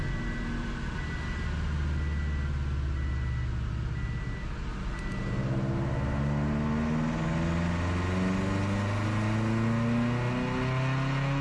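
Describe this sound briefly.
Turbocharged Subaru STI flat-four engine on a chassis dyno, heard from the driver's seat, pulling up through the gears.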